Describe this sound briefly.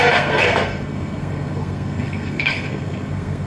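Metal clatter of an aluminium pressure cooker being opened and handled with a steel ladle.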